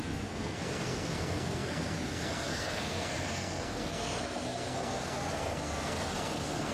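JR Kyushu KiHa 200 diesel railcar moving over the depot tracks, its diesel engine running in a steady low drone, with a few knocks from the wheels crossing rail joints and points.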